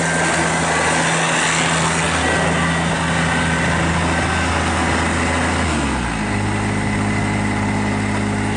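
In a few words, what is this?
tractor engine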